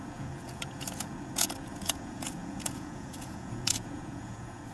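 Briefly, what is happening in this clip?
Primus gas canister stove burning with a steady low rush, while gloved hands work a bottle and its screw cap, giving a string of sharp clicks and ticks.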